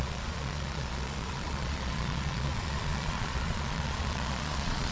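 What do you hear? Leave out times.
Steady outdoor rumble of wind buffeting the microphone, mixed with the hum of road traffic.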